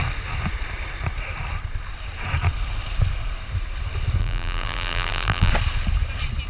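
Wind buffeting the microphone with an uneven low rumble, over small waves and water sloshing at the shoreline.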